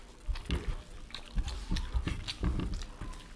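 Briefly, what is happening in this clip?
Close-miked eating by hand: irregular chewing and mouth smacking of fried rice and chicken Manchurian, with many small clicks and soft thumps as fingers pick food off the plates.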